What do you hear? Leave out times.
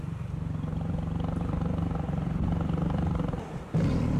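Bengal tiger roaring and growling over and over: deep rumbling calls broken by short pauses.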